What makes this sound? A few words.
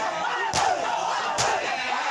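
chest-beating crowd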